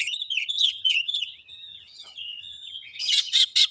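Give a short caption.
Oriental magpie-robin singing.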